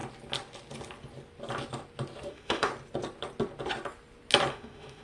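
Small metal clicks and clinks of keychain hardware, a split ring and chain, being handled and worked onto a keychain charm, irregular and scattered, with one sharper click about four and a half seconds in.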